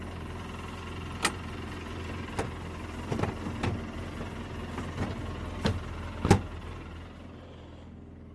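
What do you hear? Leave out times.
2013 Polaris Ranger 800's twin-cylinder engine idling, running on both cylinders now that its injector connection is repaired, with a string of sharp clunks and knocks as the seat is set back in place.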